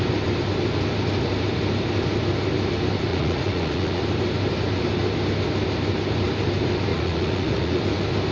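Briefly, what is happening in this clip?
Diesel locomotive idling steadily at a standstill, a constant low hum.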